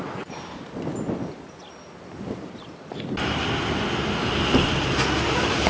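Outdoor street ambience: wind on the microphone with traffic noise, quieter at first, then louder and steadier from about three seconds in.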